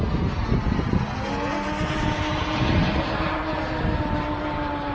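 The twin electric ducted fans of a radio-controlled A-10 model run at part throttle while it taxis, over a rough, noisy rumble. About one and a half seconds in, a steady whine sets in and holds.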